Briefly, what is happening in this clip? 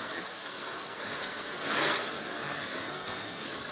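Donmet 132A micro oxy-acetylene welding torch flame hissing steadily while welding a steel pipe with filler wire.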